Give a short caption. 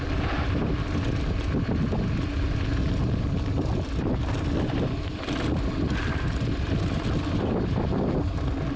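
Wind buffeting the microphone as a mountain bike rolls over a dirt trail, the tyres crunching on the dirt, with scattered knocks and rattles from bumps in the track.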